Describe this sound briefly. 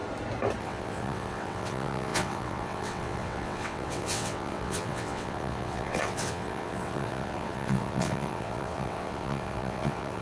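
Plastic steamer baskets and lid being handled and fitted onto an electric food steamer.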